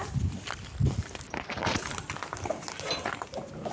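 Footsteps and scattered clicks and knocks from handling things, with one sharp click about two seconds in.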